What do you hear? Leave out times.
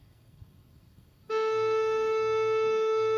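Phone ringback tone from a Nokia handset's speaker.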